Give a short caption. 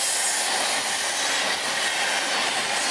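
Steel wheels of a long string of covered grain hopper cars rolling past on the rails, a steady clatter and rumble. At times a faint high wheel squeal sounds over it.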